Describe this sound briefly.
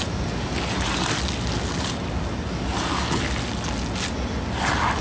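Gloved hands squishing and kneading a moist crab-meat and breadcrumb stuffing in a plastic bowl: irregular soft wet squelches and rustles as the mixture is squeezed and turned.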